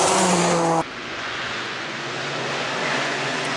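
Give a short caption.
Rally cars at full throttle on a loose gravel stage, the engines revving high with the pitch climbing and dropping at each gear change. There are four separate passes joined by cuts, each growing louder as the car approaches.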